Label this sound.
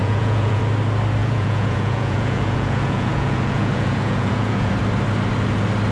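combine harvester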